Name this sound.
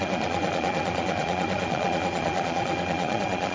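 sewing machine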